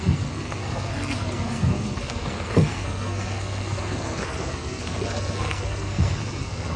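A boat's engine runs with a steady low drone, with a few dull knocks scattered through it.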